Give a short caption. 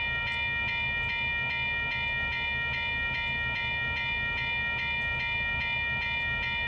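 Railway level-crossing warning bell ringing continuously, a steady high ringing over the low rumble of freight cars rolling slowly past through the crossing.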